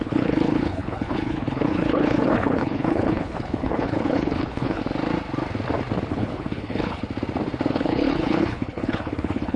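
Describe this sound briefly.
Dirt bike engine running under riding load on a rough trail.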